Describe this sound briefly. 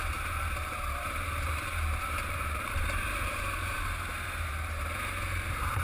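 Motorcycle engine running on a rough dirt track, with wind rumble on the microphone.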